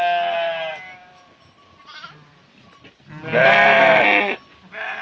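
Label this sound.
sheep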